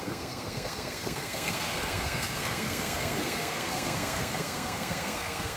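Ocean surf washing ashore, swelling about one and a half seconds in, with wind buffeting the microphone.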